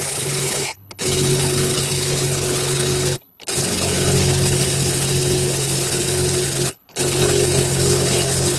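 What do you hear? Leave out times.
Cordless drill with a socket running on the top nut of a spring-compressed coilover strut, spinning the nut off.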